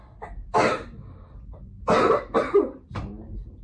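A person coughing: one cough about a second in, then three coughs in quick succession.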